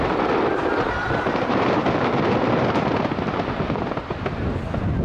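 Aerial firework shells bursting one after another, their booms and crackles running together into a continuous loud rumble.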